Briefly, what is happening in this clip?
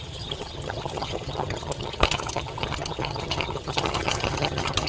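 Fish broth boiling in an aluminium pan over a wood fire: a steady bubbling with a dense patter of small pops.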